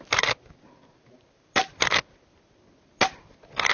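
Umarex Zelos .22 PCP air rifle firing three pellets in quick succession, about a second and a half apart. Each sharp shot is followed about half a second later by a second, rattlier burst.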